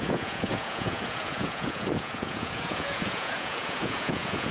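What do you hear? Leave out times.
Fishing boat engine running, mixed with wind buffeting the microphone and the rush of surf.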